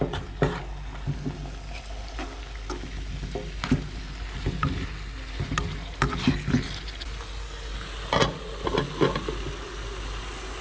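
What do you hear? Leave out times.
Raw lamb pieces frying and sizzling in a pan, just added to oil and onion paste, while a metal spoon stirs them, with irregular clicks and scrapes of the spoon against the pan.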